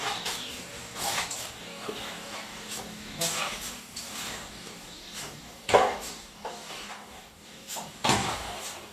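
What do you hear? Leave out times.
Hand plastering of a concrete block wall: wet cement mortar slapped onto the wall from a pan, with irregular knocks and scrapes as the pan is refilled from the mortar pile.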